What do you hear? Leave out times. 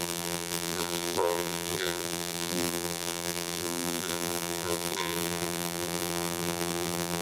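Onions and cashews sizzling steadily in oil in a nonstick pot while a wooden spatula stirs them, scraping and tapping against the pan at irregular moments.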